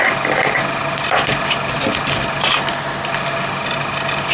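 Small plastic jar of white embossing powder being unscrewed and handled over paper: a few scattered light clicks and taps of the lid and jar, the loudest near the end.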